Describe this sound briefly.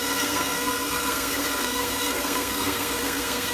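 Record Power BS 250 bandsaw running steadily, its blade cutting through a wooden board fed by hand: a continuous machine hum under the rasp of the cut.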